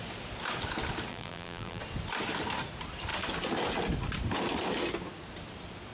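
Gas walk-behind lawn mower's recoil pull-start cord yanked about four times, each pull a short rasping whirr, the engine not catching.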